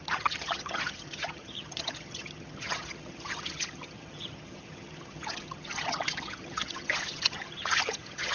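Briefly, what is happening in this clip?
Hands sloshing and splashing in shallow muddy water, in irregular bursts of splashes and squelches, over a faint steady low hum.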